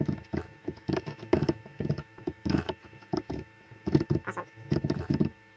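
Typing on a computer keyboard: quick, irregular keystroke clicks, a few a second.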